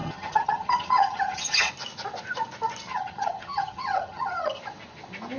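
A puppy whimpering: a quick run of short, high whines, each falling in pitch, a dozen or more over several seconds, with a brief sharp noise about one and a half seconds in.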